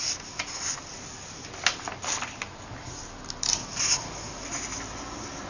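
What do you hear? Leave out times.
Comic-book pages being turned and smoothed flat by hand: a run of crisp paper rustles and swishes with a few small sharp clicks.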